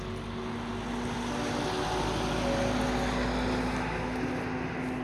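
Road vehicle passing by; its noise swells to a peak about halfway through and then fades.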